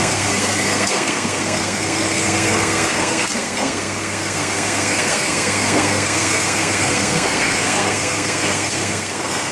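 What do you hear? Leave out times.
Stahl BL 200 hardcover book-block line running in production: steady mechanical machine noise with a low hum and a tone that comes and goes.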